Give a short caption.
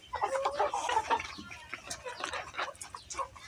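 A flock of Egyptian Fayoumi chickens clucking, with many short clicks and taps scattered among the calls.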